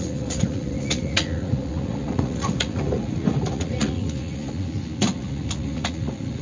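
Cabin noise inside an Airbus A350-1000 on the ground: a steady low rumble with a steady hum above it, and scattered sharp clicks and knocks throughout.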